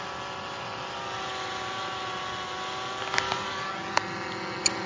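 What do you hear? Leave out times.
DJI F550 hexacopter's six electric motors and propellers humming steadily in flight.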